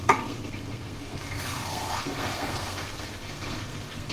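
Fried potatoes tipped into a kadai of chicken simmering in oil and masala: a sharp clack near the start, then a sizzle that swells for a couple of seconds as they land in the hot oil and eases off.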